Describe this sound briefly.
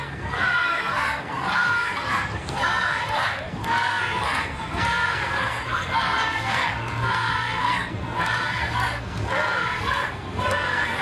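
Ringside wrestling crowd.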